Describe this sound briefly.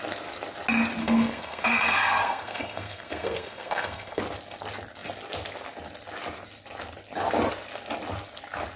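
Steel ladle stirring thick tomato gravy in an aluminium kadai on a gas burner.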